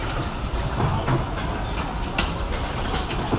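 Working floor of a cigar factory: a steady low rumble of room noise, with scattered sharp clicks and taps from the rolling tables, the loudest near the end.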